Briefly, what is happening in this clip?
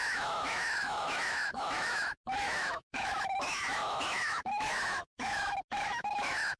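White-breasted waterhen calls played as a bird-trapping lure recording. A loud, fast run of repeated notes, cut by a few brief silent gaps.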